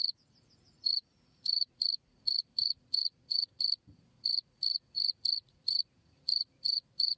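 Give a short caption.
Cricket (jangkrik) chirping.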